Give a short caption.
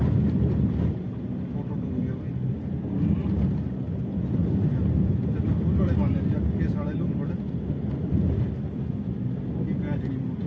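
Steady low rumble of a vehicle moving through floodwater, with indistinct voices now and then.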